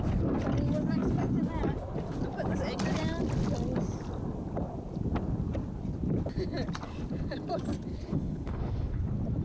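Wind buffeting the microphone and water slapping against a kayak hull, with scattered clicks and knocks throughout.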